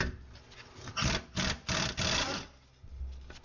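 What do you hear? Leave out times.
Hand tools working the bolts of an exhaust pipe flange at the manifold: irregular metal clicks and clinks broken by several short rasping stretches, like a ratchet being worked.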